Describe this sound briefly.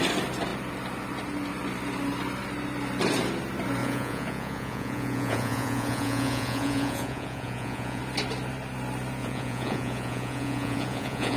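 Diesel engine of a tracked excavator running steadily under load while it digs.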